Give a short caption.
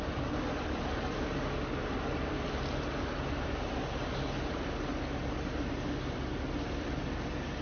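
A steady low engine drone with wind and water noise, heard from a boat on the water.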